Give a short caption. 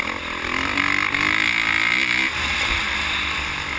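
Motocross bike engine ridden hard on a dirt track, heard close from an on-bike camera. It revs up in repeated rising sweeps and drops back between them.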